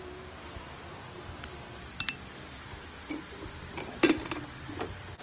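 A few sharp clinks of mugs and a spoon while coffee is being made, the loudest about three and a half seconds in. Near the end a steady hiss of rain comes in.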